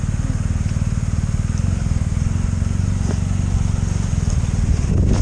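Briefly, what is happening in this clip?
Motorcycle engine running steadily at low revs while riding slowly through mud, heard from a helmet-mounted camera.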